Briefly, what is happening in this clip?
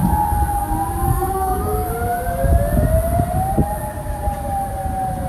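Several outdoor tornado warning sirens wailing at once, each slowly rising and falling in pitch, out of step with one another, over a low uneven rumbling noise.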